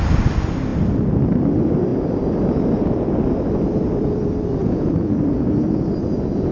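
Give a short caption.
Airflow buffeting a helmet camera's microphone during a paraglider flight, a steady low rumble of wind noise.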